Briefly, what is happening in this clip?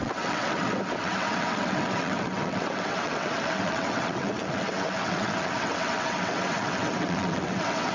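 Small miniature-railway diesel locomotive running along the track, its engine giving a steady drone heard from aboard the loco.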